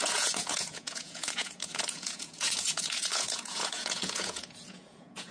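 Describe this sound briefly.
A Marvel Platinum trading-card pack's wrapper being torn open and crinkled in the hands.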